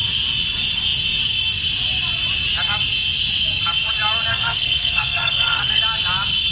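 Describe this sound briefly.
Street protest convoy of many motorcycles: a low rumble of motorcycle engines under a continuous shrill, high-pitched din and shouting voices.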